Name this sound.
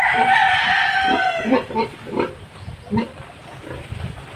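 rooster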